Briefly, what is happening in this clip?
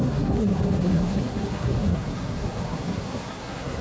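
Rain with rolling thunder: deep rumbles that swell and fade.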